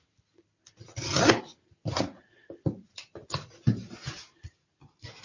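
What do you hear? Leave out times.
A cardboard shipping box being opened by hand: a series of short, irregular tearing and scraping noises.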